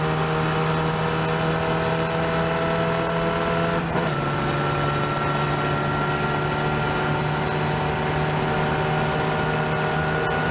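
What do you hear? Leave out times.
Open-wheel formula race car's engine heard from onboard, pulling steadily under power with its pitch slowly climbing, over a constant rush of wind and road noise.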